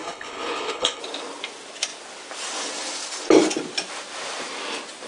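Cast-iron lathe slide parts handled against each other, metal on metal. There are a couple of light clinks, then one sharp clank about three and a half seconds in.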